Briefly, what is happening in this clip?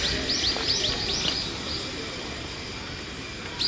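Small birds calling over a faint steady hiss.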